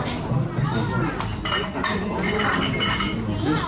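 Tableware clinking, with one sharp clink about two seconds in, over people talking in the background.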